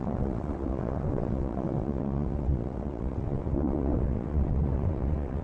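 Thunder rumbling low and continuously, a stormy soundtrack ambience.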